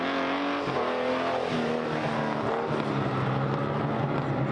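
Vintage race car's engine revving as it accelerates along the track: its pitch climbs and drops sharply a little under a second in, climbs and drops again about two seconds in, then holds lower and steadier as the car pulls away.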